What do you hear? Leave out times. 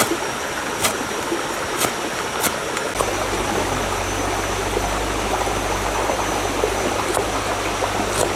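Cleaver chopping on a wooden chopping block.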